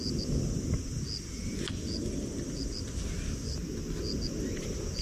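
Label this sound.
insect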